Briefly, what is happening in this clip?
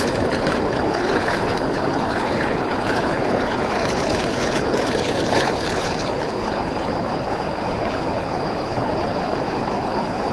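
River swollen with floodwater, rushing steadily.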